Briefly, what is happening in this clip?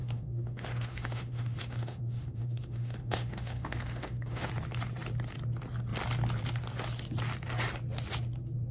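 Thin frosted wrapping sleeve crinkling and rustling as hands pull a pair of sunglasses out of it, in many short bursts.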